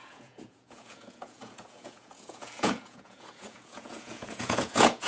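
A corrugated cardboard box being torn and wrenched apart by hand: scattered small creaks and rustles, a sharp crack about three seconds in, and a louder burst of tearing near the end.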